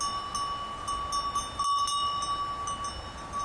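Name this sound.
sheep bell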